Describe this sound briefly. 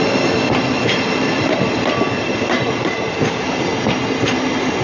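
Siemens Class 717 Desiro City electric multiple unit passing slowly, its wheels clicking irregularly over rail joints and pointwork, dozens of sharp clicks over a steady rumble, with a thin high whine.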